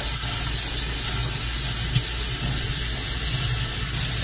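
Kitchen faucet running a steady stream of water into a stainless steel sink, shut off abruptly near the end.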